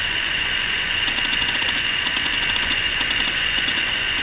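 Steady hiss of room tone and recording noise, with a faint high whine and a faint, even, rapid ticking underneath.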